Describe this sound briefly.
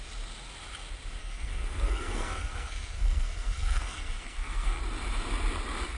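Skis hissing and scraping over groomed snow on a downhill run, with wind buffeting the GoPro's microphone as a low rumble.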